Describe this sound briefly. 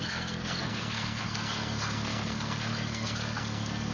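Tractor engine running steadily, pulling a mounted seed drill through the field, with a scatter of small clicks and rattles from the drill's mechanism and its openers working the soil.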